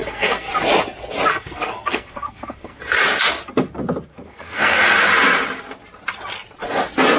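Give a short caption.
Gravel being poured from a plastic bucket and spread by hand, stones rattling and pattering out in a series of short bursts.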